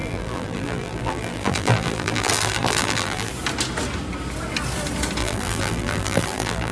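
Stainless steel trash can being handled and set into a plastic shopping cart: a few light knocks, then one loud clatter about two and a half seconds in with a smaller knock just after, and scattered small clicks over a steady low background hum.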